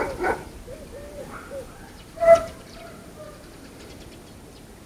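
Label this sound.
dog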